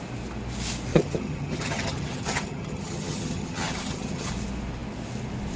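Steady low hum with a few light clicks and one sharp knock about half a second in.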